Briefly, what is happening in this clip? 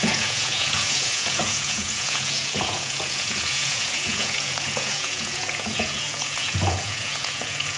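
Stuffed green chillies sizzling in hot oil in a nonstick pan, a steady frying hiss, with a spatula turning them and making scattered clicks and knocks against the pan.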